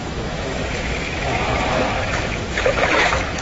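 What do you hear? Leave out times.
A hooked fish thrashing and splashing at the water's surface as it is reeled in to the bank.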